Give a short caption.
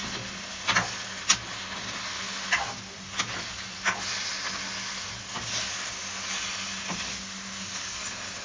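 Chopped vegetables sizzling in a hot pan while a spatula stirs and tosses them, with sharp irregular taps and scrapes of the spatula against the pan.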